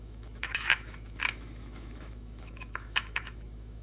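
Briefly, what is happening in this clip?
Sharp, light metallic clinks and clicks as a washer is handled and tried on the crankshaft stub of a Stihl 025 chainsaw's clutch side.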